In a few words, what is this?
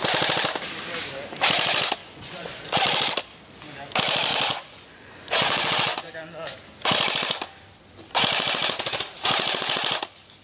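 airsoft gun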